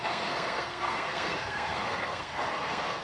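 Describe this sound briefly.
A WAP-4 electric locomotive sounds its horn in long blasts over a pulsing beep as the train approaches.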